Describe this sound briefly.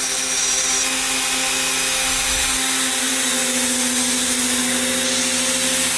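Sanding on a wood-and-resin turning: a lathe spinning the piece against hand-held sandpaper.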